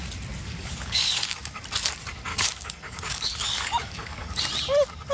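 Two dogs play-wrestling, with a few short high whines about three and a half and four and a half seconds in.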